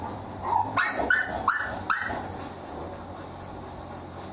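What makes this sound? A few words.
dog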